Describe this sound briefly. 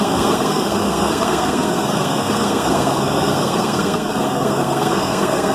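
Helicopter hovering, its rotor and engine running steadily, over the continuous rush of floodwater pouring through a rocky canyon.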